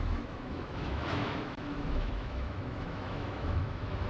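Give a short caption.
Special operations boat's engines running under way with a steady hum, over a constant rush of wind and water and a few sharp knocks.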